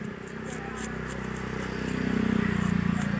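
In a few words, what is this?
knife chopping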